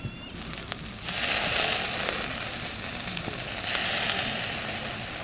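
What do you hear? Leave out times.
Tare-basted chicken yakitori skewers sizzling on a wire grill over charcoal.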